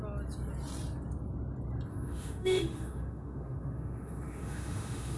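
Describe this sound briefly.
Steady road and engine noise inside a moving car's cabin.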